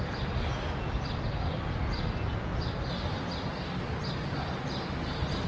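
Street ambience: a steady low rumble of city traffic, with a bird chirping repeatedly, two or three short high chirps a second.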